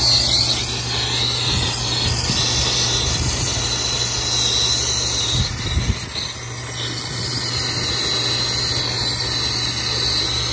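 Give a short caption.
Brazing torch flame hissing steadily as copper refrigerant line joints are brazed with silver-bearing solder, over the steady hum of a neighbouring rooftop condenser that is running.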